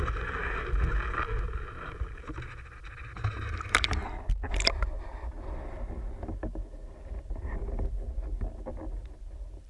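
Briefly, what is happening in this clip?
Water splashing and rushing around a camera as it goes down into a creek.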